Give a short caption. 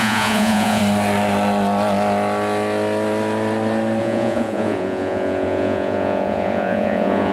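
Small hatchback race car's engine at full throttle, passing and pulling away uphill.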